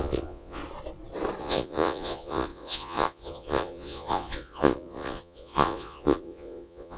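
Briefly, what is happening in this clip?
Close-up crunching and chewing of crushed ice with green flecks: a dense run of sharp, crisp crunches.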